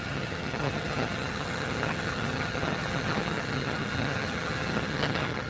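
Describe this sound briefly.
A Yamaha motorcycle's engine running at a steady cruise, with wind buffeting on the microphone.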